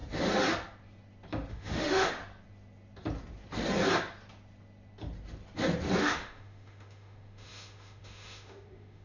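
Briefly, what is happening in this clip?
Wooden plough plane cutting a groove along a pine strip.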